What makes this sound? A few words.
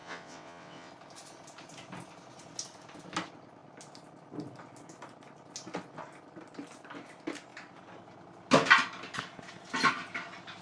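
plastic handling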